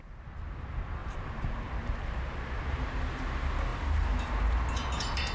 Faulerbad, Hallenbad, und Kunst auf der Liegewiese im Faulerbad